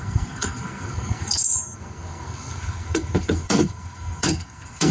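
A light metallic clink about one and a half seconds in, then a run of sharp, irregular knocks from about three seconds in: plastic push clips being knocked back into their holes.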